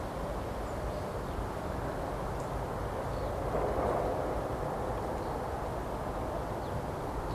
вулиця Шмідта, Костянтинівка, Донецька область, Украина - Утро над промзоной
Пение птиц и звуки производства